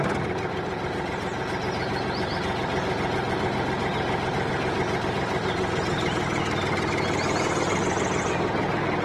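Tractor engine sound starting abruptly and running steadily at an even speed, with a few faint bird chirps over it.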